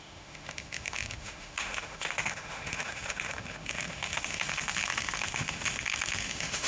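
Dry leaves and twigs crackling and snapping on an old paved trail as someone travels over them: quick, irregular ticks, sparse at first and much denser from about three and a half seconds in.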